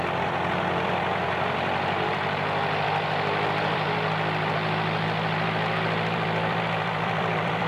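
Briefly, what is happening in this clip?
Continental A65 four-cylinder air-cooled aircraft engine running on a ground test, firing on the left magneto only.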